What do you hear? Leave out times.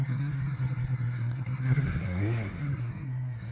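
Suzuki GSX sport bike's inline-four engine held at high revs during a burnout, the rear tyre spinning on the tarmac. The engine note stays steady.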